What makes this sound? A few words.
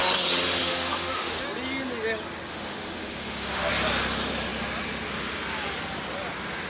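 road traffic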